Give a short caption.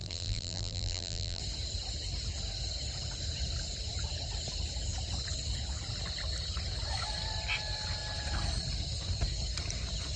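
Steady chorus of crickets and other insects, a continuous high trill.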